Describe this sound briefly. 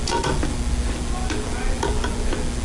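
Scattered small clicks and taps of a flathead screwdriver working pan head screws into a SmartPoint back plate on its mounting bracket.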